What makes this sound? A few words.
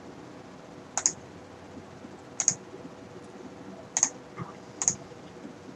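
computer mouse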